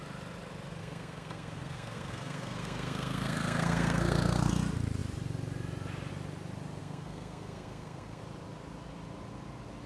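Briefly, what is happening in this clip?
A motor vehicle passes by on the road.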